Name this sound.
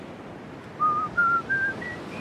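whistling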